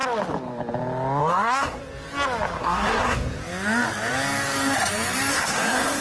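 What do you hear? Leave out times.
Two-stroke snowmobile engine revved hard.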